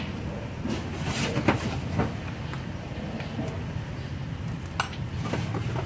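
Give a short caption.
Scattered clinks and knocks of a metal spatula and utensils against a wok and dishes, over a steady low rumble.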